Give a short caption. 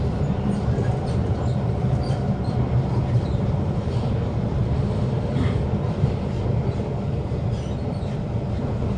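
Interior of a Kawasaki Heavy Industries C151 metro car with GTO-VVVF traction running at speed: a steady low rumble and hum from the traction motors and wheels.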